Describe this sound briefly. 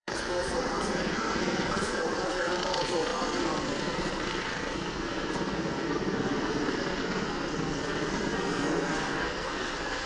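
Mil Mi-17 helicopter flying over.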